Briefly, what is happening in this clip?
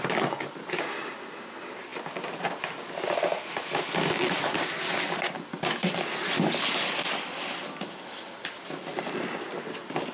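Cardboard box of brake discs being handled and turned over in the hands: rustling, scraping and many small knocks of the cardboard.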